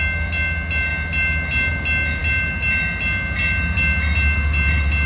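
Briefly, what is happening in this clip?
Railroad crossing bell ringing in a steady, rapid beat while a CSX diesel freight locomotive approaches.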